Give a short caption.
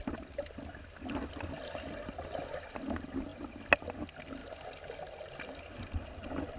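Underwater sound heard through a camera's waterproof housing.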